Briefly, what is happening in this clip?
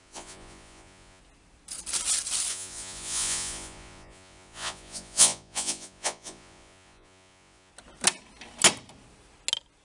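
Plastic ink cartridges being pushed into a Canon Pixma MX922 printhead, a series of irregular clicks and rattles of plastic on plastic as they seat.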